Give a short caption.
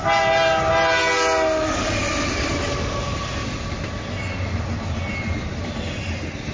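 Canadian Pacific GE AC4400CW locomotive sounding its Nathan K3L three-chime air horn in two blasts as it passes.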